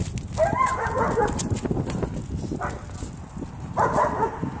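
German Shepherd barking: a run of barks about half a second in, another burst about four seconds in and a single bark near the end, over light clicks throughout.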